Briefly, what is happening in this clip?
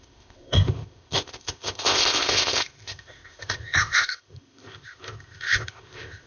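Thin plastic bread bag crinkling and rustling as it is opened and slices are pulled out.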